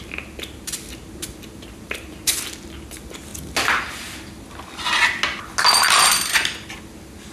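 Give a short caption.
Scattered clicks and knocks of small plastic bottles being handled and tapped against a glass baking dish.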